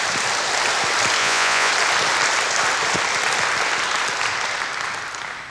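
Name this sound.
audience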